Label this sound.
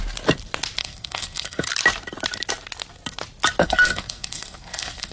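fire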